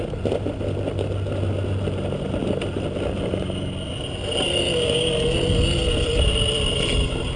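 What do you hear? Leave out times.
Gmade Sawback RC scale crawler's Holmes Hobbies 27-turn brushed motor and geared drivetrain whining as the truck crawls over rock.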